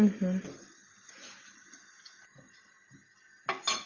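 Bread cubes dropped by hand into a dry frying pan with a few faint soft taps, then a metal spoon knocking and scraping against the pan in a quick cluster of sharp clinks near the end, as the cubes are stirred to toast without oil.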